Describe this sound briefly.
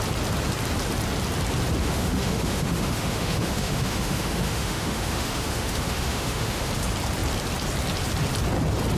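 Heavy rain falling steadily.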